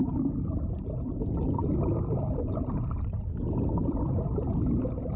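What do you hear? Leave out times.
Muffled underwater rushing and gurgling of the sea heard through a submerged camera, dull with little treble.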